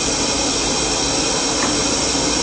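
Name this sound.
kiln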